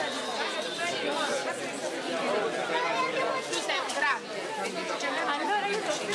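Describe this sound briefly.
Crowd chatter: many people talking at once in Italian, their voices overlapping.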